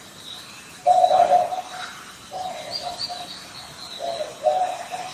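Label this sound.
bird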